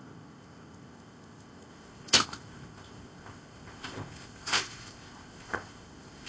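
A metal spoon clinks against a ceramic bowl as it is laid down, a sharp click about two and a half seconds in, followed by a few softer kitchen knocks over a faint steady hum.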